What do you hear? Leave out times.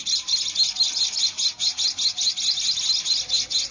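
A brood of nestling songbirds chirping nonstop in a loud, rapid, high-pitched chorus.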